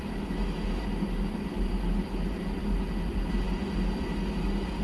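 Pentair MasterTemp 400 gas pool/spa heater running just after ignition: a steady hum and rush from its combustion blower and burner, with a faint high whine. This is the heater firing and holding its burn.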